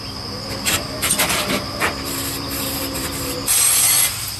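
MIG welder crackling in a few short tack welds on steel, then, a little under four seconds in, an angle grinder grinding steel in a brief loud burst.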